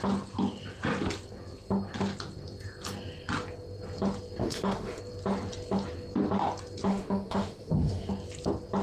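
Hands mixing raw chicken pieces coated in spice powders and ginger-garlic paste in a steel plate: irregular wet squelches and slaps, a few each second.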